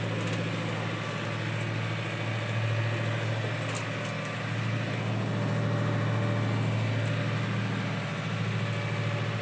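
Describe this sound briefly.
Sailboat's inboard engine running steadily, heard from inside the cabin as a low, even hum.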